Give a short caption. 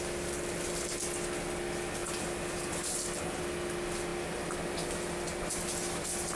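A steady mechanical hum holding a few fixed tones, with scattered light clicks and ticks over it.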